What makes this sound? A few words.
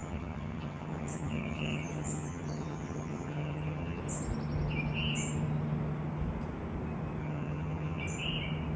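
bird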